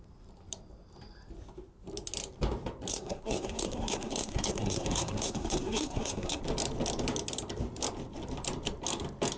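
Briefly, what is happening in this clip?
Screw being driven into the sheet-metal access door of a Suburban NT-30SP RV furnace: a few scattered clicks.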